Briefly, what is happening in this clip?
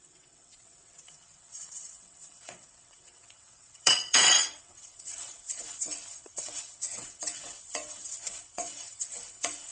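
Bulgur sizzling as it is sautéed in hot fat in a stainless steel pot, stirred with a wooden spoon that scrapes and knocks against the pot.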